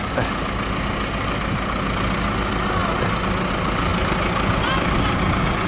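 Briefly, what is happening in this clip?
Farm tractor engine running close by as it tows a parade float, a steady low rumble.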